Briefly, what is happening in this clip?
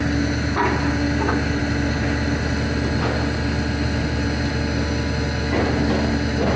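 Truck engine and hydraulic knuckle-boom crane running steadily while a steel barrel is lifted, with a few sharp clanks from the barrel and rigging.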